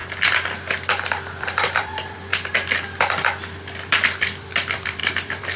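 Computer keyboard keys being typed, faint irregular keystroke clicks with a short pause partway through, as a short sentence is typed.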